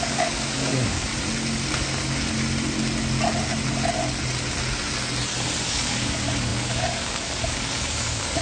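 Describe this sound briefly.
Spice paste frying in hot oil in a wok, a steady sizzle, over a low steady hum.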